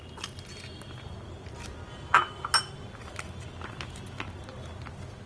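A few light clinks of a steel spoon against a small glass bowl, ringing briefly. The loudest two come close together about two and a half seconds in.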